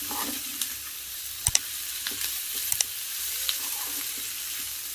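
A metal spoon clinks sharply twice in quick succession against the cooking pan about one and a half seconds in, then once more, lighter, about three seconds in, over a faint background.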